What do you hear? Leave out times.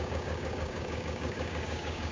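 Old Ford 3000 tractor's three-cylinder engine idling steadily with an even beat.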